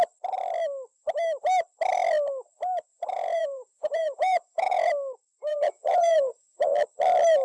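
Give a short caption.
Spotted dove cooing, a dense, loud string of repeated coo phrases. Between phrases the sound drops to dead silence.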